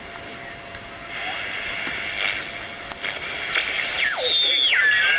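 Three-transistor HF receiver's audio as its tuning knob is turned: band hiss with a faint steady whistle, then, from about three and a half seconds in, louder squeals and sliding, garbled voice tones as it tunes across an amateur voice station.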